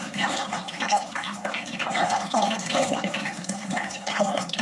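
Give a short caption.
Water from a toilet's supply line running and hissing under pressure, with a faint steady whine.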